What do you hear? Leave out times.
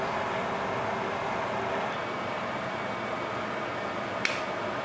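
A pot of water at a rolling boil, bubbling and hissing steadily, with a faint steady hum under it.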